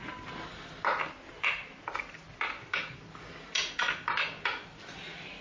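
Soaked lentils sliding out of a glass bowl into a pressure cooker with a soft hiss. Then a wooden spatula knocks and scrapes the bowl over the pot in about ten separate sharp clicks and clinks, the loudest near the end.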